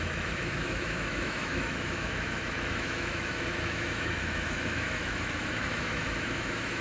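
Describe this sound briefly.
CNC wood router running with its spindle carving a wooden log turned on the rotary axis: a steady, even machine hiss and hum with no breaks.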